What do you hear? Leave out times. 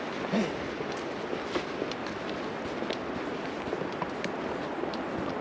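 Footsteps walking on a dirt woodland path covered in dead leaves.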